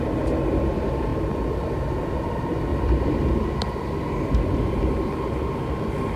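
Passenger train running at speed, heard from inside the carriage: a steady rumble with a faint constant whine and a light click about three and a half seconds in.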